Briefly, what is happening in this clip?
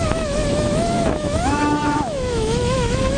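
The six Robbe 2216 brushless motors and propellers of a small hexacopter whine in flight, heard from its onboard camera, with the pitch wavering as the throttle changes.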